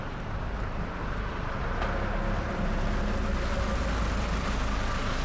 The ending stop of the soundwalk at the rather busy (for being a small town) street crossing of Storgatan and Kungsgatan. Rain is still present which can be heard very
well in the wheels in water sounds. When listening here we realized there is a mismatch on one of the manhole covers in the street there so when cars are passing over it, it makes a heavy metal sound which brings a special aural profile to this place (here it is only heard once or twice though). WLD